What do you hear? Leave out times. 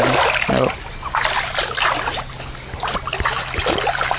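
Bare feet wading through shallow river water, sloshing and splashing in irregular strokes over a faint trickle of flowing water.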